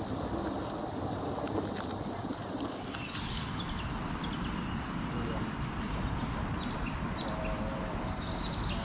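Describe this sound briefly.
Steady outdoor background noise with scattered small clicks. After a cut it changes to a quieter open-air ambience with a few short bird chirps.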